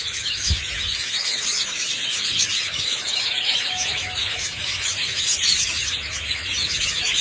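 Many budgerigars chattering and chirping at once, a dense, steady high-pitched twittering.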